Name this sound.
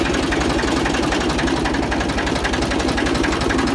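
tractor engine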